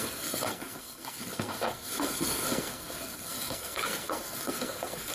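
Rummaging through a shopping bag of purchases: irregular rustling and crinkling of bags and plastic packaging, with scattered small knocks and clicks.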